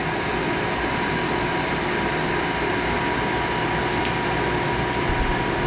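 Lasko ceramic tower space heater running on high heat and high fan: a steady airy whoosh with a faint even whine, measuring only about 48 decibels, very quiet for a space heater. Two faint ticks sound near the end.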